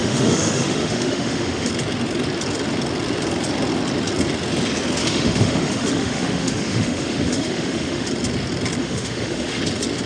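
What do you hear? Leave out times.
Steady rumble of tyre, road and wind noise while riding a bicycle through city traffic, with occasional knocks as the bike jolts over bumps in the road.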